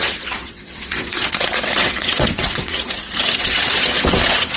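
Clear plastic wrap crinkling as a plastic-wrapped zippered storage case is handled, louder in the second half, with two dull thumps.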